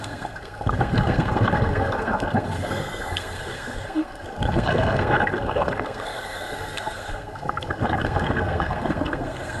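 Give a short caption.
Scuba diver breathing through a regulator underwater.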